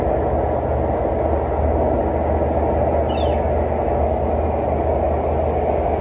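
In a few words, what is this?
ambient rumble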